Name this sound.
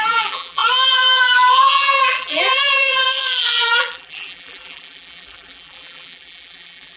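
child voice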